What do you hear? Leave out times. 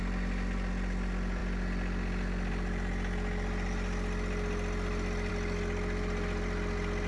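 John Deere 2025R compact tractor's three-cylinder diesel engine running steadily while the tractor drives along.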